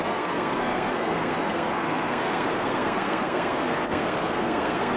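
Steady, loud rush of falling water from a waterfall, unbroken except for a brief dropout about four seconds in.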